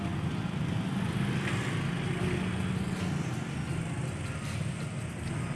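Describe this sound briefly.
Steady traffic noise from motor scooters and other vehicle engines running close by.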